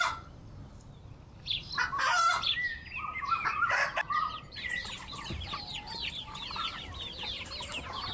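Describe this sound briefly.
Rooster crowing.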